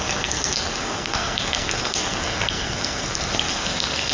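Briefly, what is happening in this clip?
Battered cauliflower fritters (gobi pakoras) deep-frying in hot oil on medium heat: a faint, steady sizzle with fine crackles throughout.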